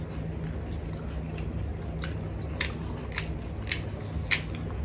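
Crisp fried gol gappa (pani puri) shells being cracked open with the thumbs, a run of sharp crackling snaps about two a second starting about two seconds in, over a steady low hum.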